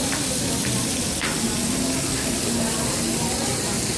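Outdoor pedestrian-street ambience: a steady hiss with a low murmur of distant voices and a few faint clicks in the first second and a half.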